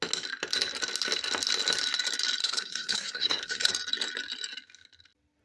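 Ice cubes rattling and clinking against the inside of a glass of iced coffee, a dense run of clinks with a faint ringing of the glass, lasting about four and a half seconds and fading out near the end.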